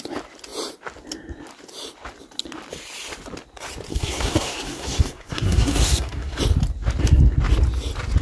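A hiker's footsteps crunching on a dry dirt and gravel trail. About halfway through, a louder low rumble and rustling join in.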